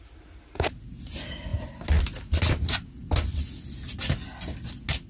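Handling noise: a string of irregular knocks, clicks and dull thumps as things are moved about and set down, the loudest a thump about two seconds in.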